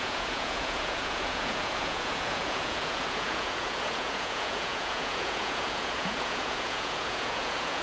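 Steady rushing of a river flowing over rocks and gravel.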